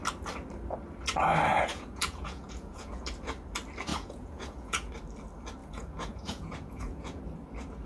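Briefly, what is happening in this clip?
Eating ramen noodles.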